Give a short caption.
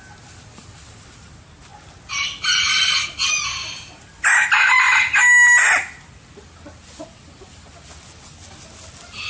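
Rooster crowing.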